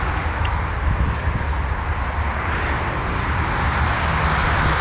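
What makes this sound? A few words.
car engine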